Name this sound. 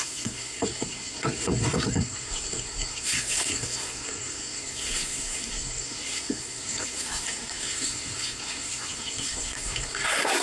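water splashing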